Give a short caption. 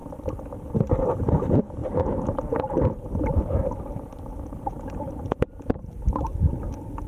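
Muffled underwater sound of water moving against a waterproof camera while snorkeling: an uneven low rumble and swishing, with a faint steady hum underneath.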